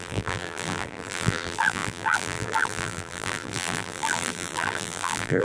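A dog's faint high yelps, about three short ones together, twice. Under them are faint steps and swishing through dry grass.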